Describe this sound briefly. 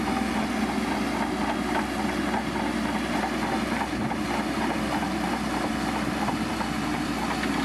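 Shantui crawler bulldozer's diesel engine running steadily as the dozer pushes a heap of soil with its blade.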